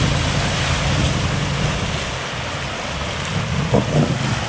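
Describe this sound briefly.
Range Rover Sport L494 wading through floodwater: water rushing and splashing around the vehicle over its running engine.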